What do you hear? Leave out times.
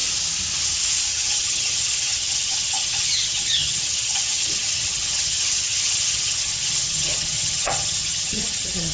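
Sliced onions sizzling in a tablespoon of oil in a non-stick kadhai while a spatula stirs them, frying until translucent.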